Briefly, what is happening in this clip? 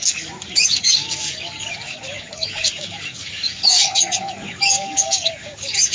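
A flock of parakeets chirping and twittering: a dense run of short, sharp chirps with lower warbling calls mixed in.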